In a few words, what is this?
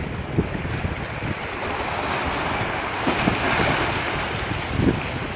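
sea waves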